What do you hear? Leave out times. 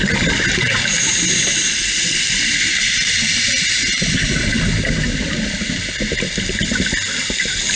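A scuba diver's regulator heard underwater.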